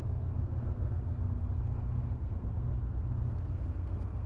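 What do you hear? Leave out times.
Steady low drone of the boat's engine mixed with wind noise on the microphone.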